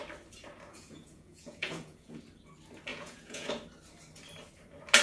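Rats scrambling on a plastic water-bottle trap set on a clay jar and dropping into it: a few scattered knocks and rattles, the loudest near the end.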